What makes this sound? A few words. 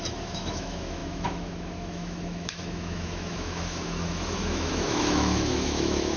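traffic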